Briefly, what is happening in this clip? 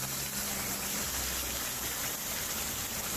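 Curry paste frying in oil in an aluminium pot: a steady sizzle.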